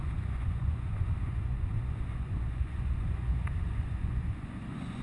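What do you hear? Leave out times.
Wind buffeting a helmet camera's microphone in flight under a skydiving canopy: a low rumble that swells and eases.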